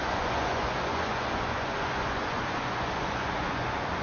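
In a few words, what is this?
traffic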